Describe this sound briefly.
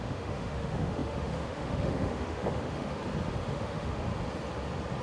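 Claas Lexion 8700 combine harvester running steadily while harvesting, a continuous machinery drone with a low engine hum.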